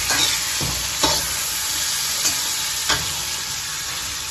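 Chana sizzling in a hot kadhai while a metal spatula stirs it, scraping against the pan several times.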